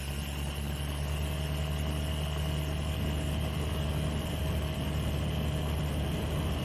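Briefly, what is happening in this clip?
Light aircraft's piston engine running on the ground, heard close up from the wing.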